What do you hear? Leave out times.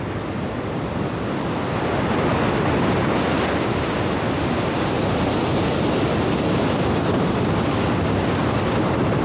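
Sea surf breaking over rocks and washing up a sandy beach.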